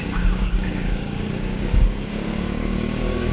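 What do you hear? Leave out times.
Go-kart engine revving up and down as the kart is driven round the track, heard from a helmet-mounted camera. The revs climb and fall again and again, dropping sharply several times, with a steady low rumble underneath.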